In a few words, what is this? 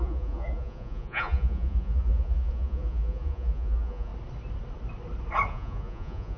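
dog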